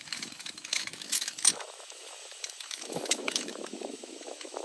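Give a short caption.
Metal legs of a folding tripod stand clicking and clattering as it is unfolded by hand.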